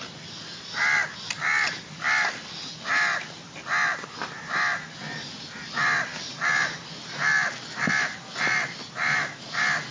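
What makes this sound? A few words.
bird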